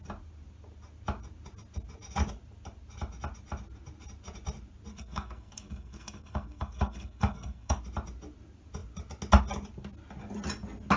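Irregular light scratches and clicks of hand tools working on a metal extrusion as a position is measured and scribed onto it. Louder knocks come near the end as the caliper is put down on the bench.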